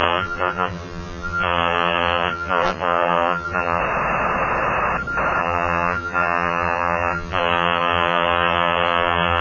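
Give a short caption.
Powerline interference heard through a Kenwood TS-480 HF transceiver's speaker in AM mode: a loud, steady rush of noise filling the receiver's audio, the sign of radio-frequency interference from nearby power lines swamping the band.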